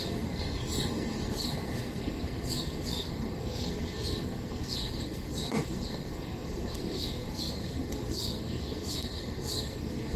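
A small bird chirping over and over outdoors, short high chirps about twice a second. A little past halfway, a single sharp knock on the wooden tabletop stands out as the loudest sound.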